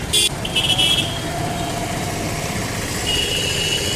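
Road traffic with cars and motorcycles running past, and two short horn toots in the first second.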